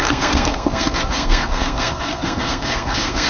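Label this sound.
crayon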